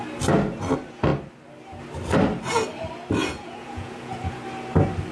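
Large kitchen knife chopping through a peeled sweet potato, each cut ending in a sharp knock on the cutting surface: about seven irregular strikes, some harder than others.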